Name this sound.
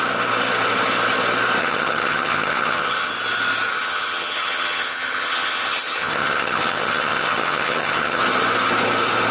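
bench grinder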